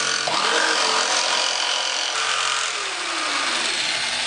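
Bosch electric jigsaw running steadily, its blade cutting through a thick stack of glued corrugated cardboard; the motor's pitch shifts a few times as the cut goes on.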